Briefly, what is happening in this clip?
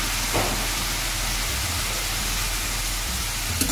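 Shredded carrot, parsley root and celeriac sizzling steadily in fat in a stainless-steel braising pan while vinegar cooks off. A spatula stirs them, now and then scraping and clicking against the pan's metal bottom.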